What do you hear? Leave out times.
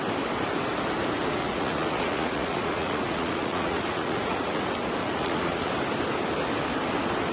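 Mountain river rushing over boulders through rapids: a steady, unbroken noise of white water.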